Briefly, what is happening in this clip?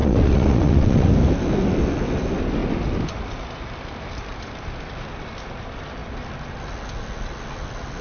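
Riding noise from a moving e-bike on a paved road.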